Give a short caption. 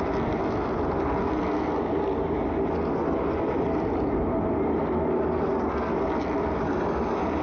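A field of NASCAR Cup stock cars running at speed around the oval, their V8 engines making one loud, steady drone that does not let up.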